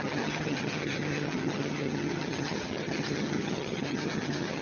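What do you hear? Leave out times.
Open-top gondola wagons of a heavy freight train rolling past close by: steel wheels on the rails making a loud, steady, deep rumble that does not let up.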